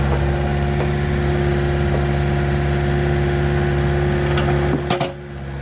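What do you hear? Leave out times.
Diesel mini excavator running.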